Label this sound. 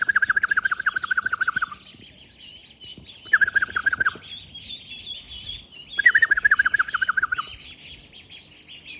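duckling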